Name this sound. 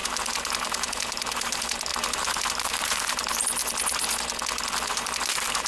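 clicking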